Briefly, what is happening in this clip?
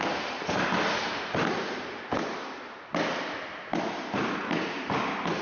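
Rapid middle-level roundhouse kicks (mawashi-geri chudan) slamming into a padded kick shield.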